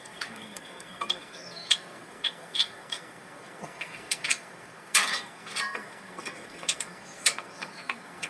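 Irregular metallic clicks and clinks of hand tools and bolts being picked up and handled while fitting a disc brake caliper bracket, with a louder clatter about five seconds in.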